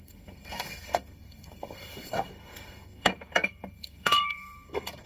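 Tableware clinking and knocking during a meal: a few soft knocks, then a quick run of sharp clicks and one ringing clink of a dish about four seconds in.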